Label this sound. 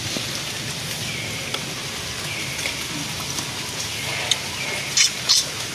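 outdoor ambience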